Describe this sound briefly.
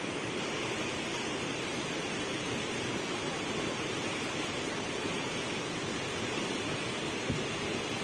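Swollen, muddy floodwater rushing and churning under a footbridge, a steady, unbroken torrent.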